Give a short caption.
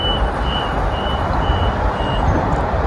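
Door-closing warning beeps of a Sydney Trains double-deck electric train standing at the platform.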